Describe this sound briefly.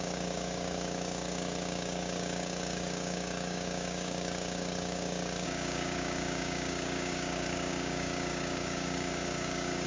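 Small petrol engine of a portable water pump running steadily at constant speed, with water gushing from the outlet hose.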